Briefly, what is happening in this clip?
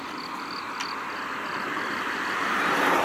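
A car passing by on the road.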